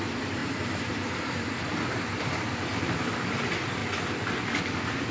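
Roco model NS 2400 diesel shunter running along model railway track with a train of wagons: a steady running noise of motor and wheels on the rails, with a few light clicks about three and a half to four and a half seconds in.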